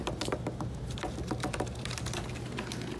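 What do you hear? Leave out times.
Kittens playing on a rug, their paws and claws scrabbling and tapping at a toy wand: many light, irregular clicks and scratches, over a faint steady low hum.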